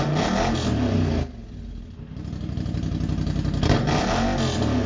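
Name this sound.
ATV engine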